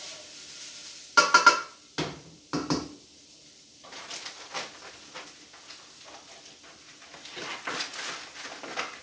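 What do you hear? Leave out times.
Diced potatoes sizzling in oil and butter in a stainless steel frying pan while being stirred.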